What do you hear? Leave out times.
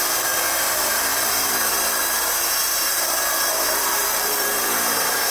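Kyosho EP Caliber M24 electric RC helicopter in flight: its electric motor and gears whine steadily in several high tones, with the swish of the rotor blades.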